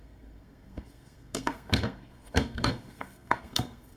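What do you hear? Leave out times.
Plastic motorcycle intercom units being handled.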